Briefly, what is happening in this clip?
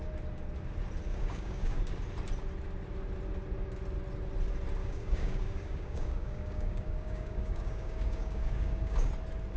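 Scania N250UD double-decker bus under way, heard inside the lower saloon: five-cylinder Scania diesel and road rumble with a steady whine that slowly rises in pitch, and a few brief rattles.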